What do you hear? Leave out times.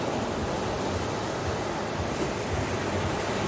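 Ocean surf on a sandy beach: waves breaking and washing up the shore in a continuous rush, swelling as bigger waves crash a few times.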